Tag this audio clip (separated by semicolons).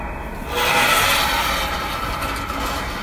creak; creaking; creaky; door; door-creaking; hinge; rusty; squeak; squeaky